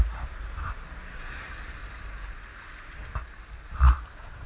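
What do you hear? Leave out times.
Steady rushing of rain and wet-road spray around a slow-moving motorbike, with a low rumble underneath.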